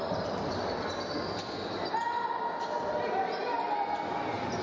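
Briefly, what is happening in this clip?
Basketball being dribbled on a hardwood gym court during live play, under steady crowd chatter echoing in a large hall.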